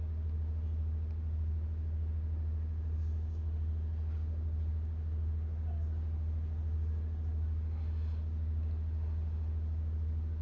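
Steady low hum, with faint soft stirring of a steel ladle in thick simmering dal in a metal pan.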